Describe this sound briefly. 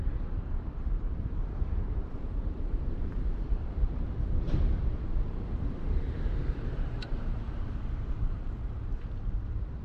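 Street noise heard from a moving bicycle.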